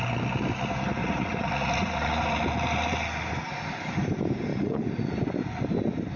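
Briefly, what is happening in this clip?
IHC 1246 tractor's six-cylinder diesel engine working under load with a Claas Rollant 46 round baler in tow.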